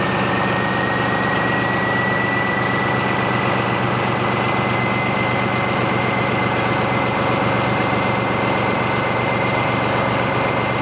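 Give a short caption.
Class 14 diesel-hydraulic locomotive's Paxman Ventura engine ticking over.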